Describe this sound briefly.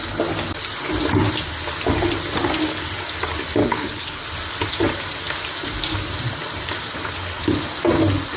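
Diced liver frying in hot oil in a pan with a steady sizzle, broken by scattered knocks and scrapes of a spatula against the pan as the pieces are stirred.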